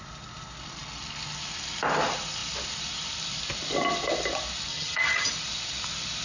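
A pat of butter melting and sizzling in a hot nonstick frying pan. The sizzle builds over the first second into a steady hiss, with a few sharp pops about two, four and five seconds in.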